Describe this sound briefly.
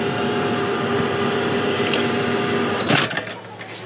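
Microwave oven in use: the door shuts with a loud clunk, a few keypad beeps follow.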